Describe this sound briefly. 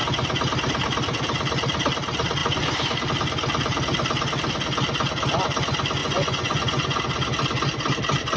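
Engine of a motorized outrigger fishing boat running steadily, a loud, fast, even pulsing.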